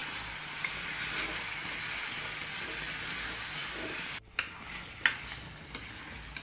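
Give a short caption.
Marinated chicken pieces sizzling in hot oil and masala in a kadai while being stirred, a steady hiss.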